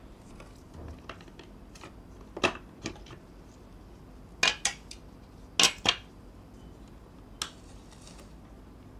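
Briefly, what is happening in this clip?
Scattered sharp clicks and taps of hard plastic toner-cartridge parts and a small metal tool being handled, about a dozen spread out.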